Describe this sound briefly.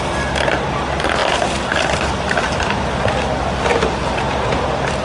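Goats crunching treats.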